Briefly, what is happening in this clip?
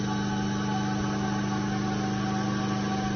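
Homemade CO2 laser cutter running while its head cuts acrylic sheet: a steady machine hum with several held tones.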